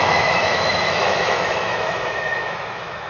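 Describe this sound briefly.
Arriva CrossCountry Voyager diesel multiple unit passing at speed.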